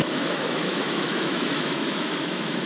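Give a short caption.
Sea waves breaking and washing up a pebble beach, with wind buffeting the microphone.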